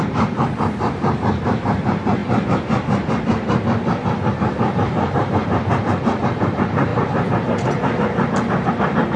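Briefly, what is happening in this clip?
Steam locomotive pulling a train away, its exhaust chuffing in a steady, even rhythm, with steam hiss underneath.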